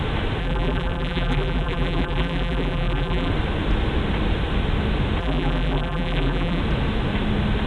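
A steady hum of medium intensity, with a constant low tone under heavy hiss, picked up by a Xiaomi Xiaofang security camera's microphone. The recording is band-limited, so it sounds dull and muffled.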